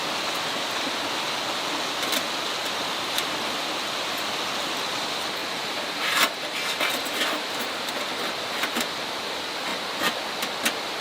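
Steady, faint rushing of a river flowing through the forest. From about halfway in, a few light clicks and rustles.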